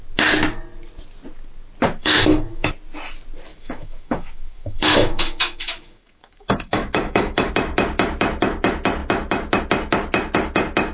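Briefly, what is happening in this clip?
Hand tool work: three sharp knocks.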